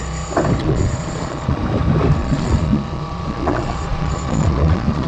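Boat engine idling with a steady hum, with scattered small knocks and clicks of fishing gear and the deck.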